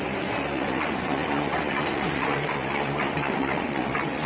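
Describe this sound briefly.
Kobelco crawler excavator working close by.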